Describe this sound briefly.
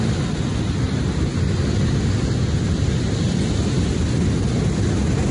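Ocean surf washing onto a sandy, rocky shore, with wind on the microphone; the rush of water swells and eases.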